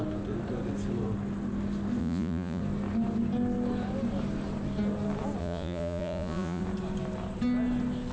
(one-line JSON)
{"title": "Maribor, Medvedova, Babica - gathering in the garden", "date": "2012-08-02 21:00:00", "description": "opening of a video installation by Natasha Berk at Babica. Frank is idling on the guitar.", "latitude": "46.57", "longitude": "15.63", "altitude": "277", "timezone": "Europe/Ljubljana"}